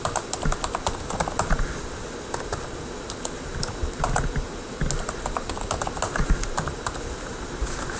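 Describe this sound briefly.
Typing on a computer keyboard: irregular runs of quick keystrokes with short pauses between them.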